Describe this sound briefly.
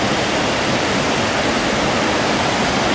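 Mountain stream flowing over rocks and small cascades, a steady, even rush of water.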